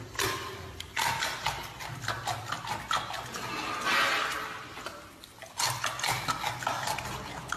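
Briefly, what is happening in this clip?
Giant panda crunching and chewing a raw carrot: runs of sharp, crisp crunches with short pauses between them, and a couple of louder cracks as it bites off pieces.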